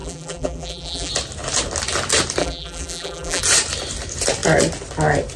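Crinkling and rustling of gift packaging being handled and opened, in scattered short crackles. A low murmuring voice comes in near the end.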